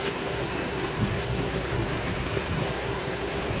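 Steady outdoor background noise: a low, uneven rumble under a faint hiss.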